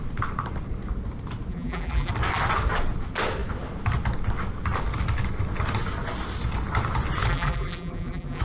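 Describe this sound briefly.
Typing on laptop keyboards: irregular, scattered key clicks over a steady low room hum.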